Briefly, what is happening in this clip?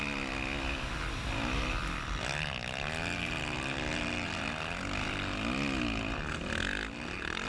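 Dirt bike engine revving up and down over and over as the bike rides across sand dunes, with wind noise rushing over the microphone.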